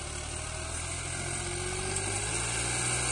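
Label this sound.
tractor engine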